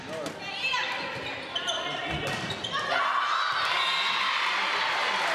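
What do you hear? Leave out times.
Volleyball rally in a gym: the ball smacking off hands and the hardwood floor amid players' calls.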